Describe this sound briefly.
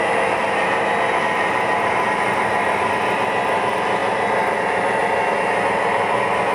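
O-gauge model freight train rolling steadily past on its track: a continuous even rumble of metal wheels on rail.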